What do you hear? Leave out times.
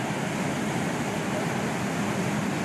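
Niagara's American Falls: an even, unbroken rush of water pouring over the brink and crashing onto the rocks below, holding at one level throughout.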